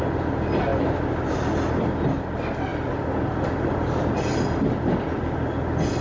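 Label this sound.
train horn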